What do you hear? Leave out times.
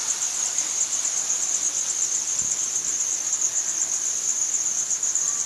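Crickets trilling.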